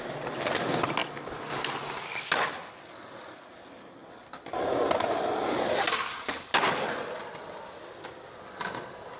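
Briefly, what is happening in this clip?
Skateboard wheels rolling over pavement, with many sharp clacks of the board striking the ground.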